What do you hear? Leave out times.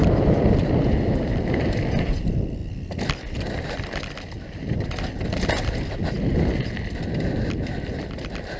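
Mountain bike descending a dirt and gravel downhill trail, heard from a helmet-mounted camera: loud wind rush on the microphone with tyres crunching and the bike clattering over bumps.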